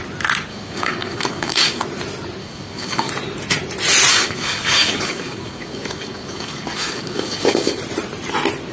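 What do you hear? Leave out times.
Handling of a plastic dip cup and a paper-lined cardboard pizza box.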